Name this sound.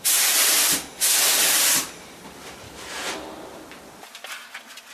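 spray gun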